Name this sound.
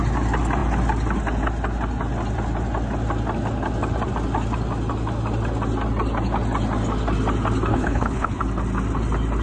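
diesel engine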